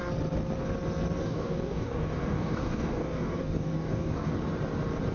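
Kawasaki Z750 inline-four motorcycle engine cruising at steady highway speed, its note holding a constant pitch, under heavy wind rush on a helmet-mounted microphone.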